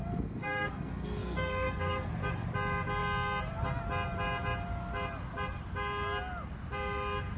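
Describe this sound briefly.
Vehicle horns honking over and over, several sounding at once in long and short blasts, as a line of pickup trucks drives past. The trucks' engines run underneath.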